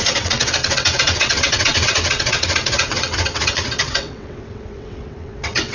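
Wire whisk beating egg-lemon sauce in a stainless steel saucepan: fast, rattling ticks of the wires against the pan. The ticking stops for about a second and a half a little over three and a half seconds in, then starts again.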